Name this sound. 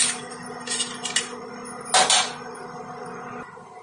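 frying oil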